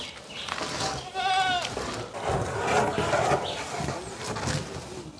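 An animal bleating once, a short wavering cry about one and a half seconds in, amid outdoor rustling and a couple of sharp knocks.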